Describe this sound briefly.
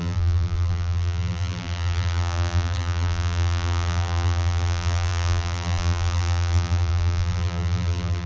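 Heavy wind buffeting the microphone of an action camera riding down a mountain road at speed on a bicycle, a steady low rumble with a hiss of tyres on wet asphalt underneath.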